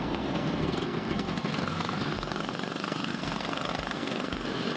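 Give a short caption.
A group of motor scooters riding past one after another, small engines running steadily, with voices mixed in.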